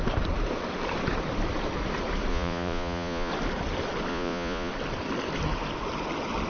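River current running steadily: a constant rush of flowing water.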